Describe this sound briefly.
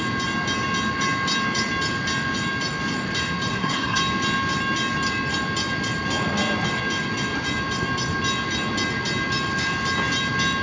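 Loaded freight flatcars rolling past.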